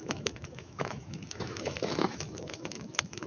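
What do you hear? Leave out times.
Small brushwood fire crackling, with sharp irregular pops and the occasional rustle of dry twigs being handled and added.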